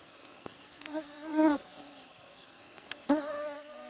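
A flying insect buzzing close to the microphone in two passes, a steady hum whose pitch wavers slightly: the first about a second in, the second starting past the three-second mark.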